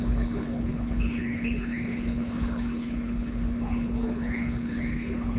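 Dawn forest ambience with birds calling: a short high chirp repeats about every two-thirds of a second from a second or so in, with a few lower calls between. Underneath runs a steady low hum and a low rumble.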